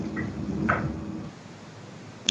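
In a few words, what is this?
knock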